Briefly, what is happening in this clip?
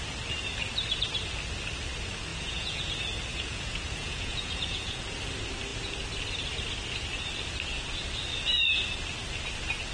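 Wild birds calling.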